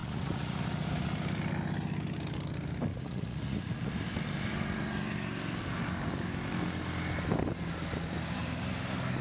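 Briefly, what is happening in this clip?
A long column of motorcycles riding past one after another, their engines running steadily.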